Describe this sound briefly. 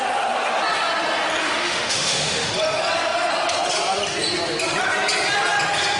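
Indoor futsal game in play: the ball is kicked and bounces on the wooden court amid the players' and spectators' unintelligible shouts and chatter, all echoing in a large sports hall.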